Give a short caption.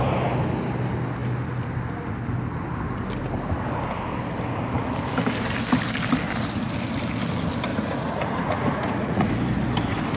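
Razor MX350 and MX650 electric dirt bikes riding through mud and puddles, with their motors and chain drives whirring and tyre noise in the wet dirt.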